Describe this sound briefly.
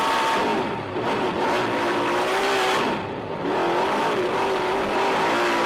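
Speedway superstock's engine running hard at racing speed, heard from inside the cockpit.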